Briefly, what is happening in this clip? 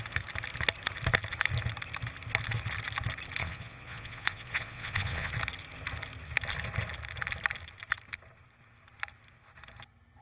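1992 Ford F150 pickup's V8 running low as the truck crawls over sand, heard close to the wheel from low on the truck's side.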